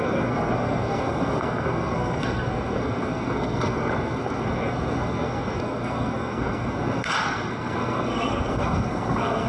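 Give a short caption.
Ballpark ambience with steady background chatter, broken by two sharp cracks.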